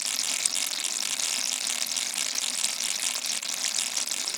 Sound effects > Animals
crayfish into cooler 1
Freshly caught Crayfish in a cooler, and their crackling words. Des écrevisses fraîchement pêchées dans une glacière, et leur langage de cliquetis et crépitements.
glaciere, crayfish, fishing, gambero, water, cooler, clicking, crackling, field-recording, crackle, crepitement, ecrevisse